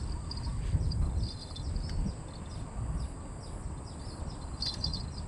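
Outdoor ambience of insects and birds chirping in short repeated trills, over a low rumble that swells about half a second in.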